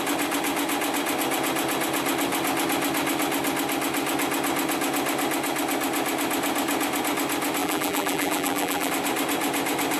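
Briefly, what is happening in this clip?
HIGHTEX 75008 heavy-duty programmable pattern sewing machine running steadily, its needle stitching fast and evenly through layered red webbing strap held in the clamp frame.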